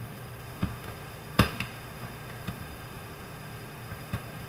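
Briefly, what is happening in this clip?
A hook pick working the pins of a spool-pinned pin-tumbler lock cylinder under tension: a few small, sparse clicks against a quiet background.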